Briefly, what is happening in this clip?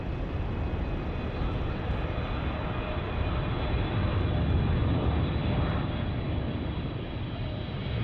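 Boeing 777-300ER's two GE90 turbofan engines at approach power as the airliner flies low past on final approach to land.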